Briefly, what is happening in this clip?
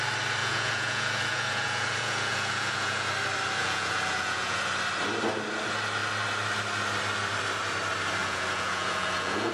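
Alfa Romeo Giulia Quadrifoglio's twin-turbo V6, fitted with a custom exhaust, running at a steady engine speed on a chassis dyno.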